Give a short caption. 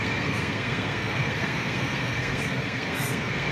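Automatic car wash running: steady noise of water spraying and wash machinery, with a continuous low hum and a faint high steady tone.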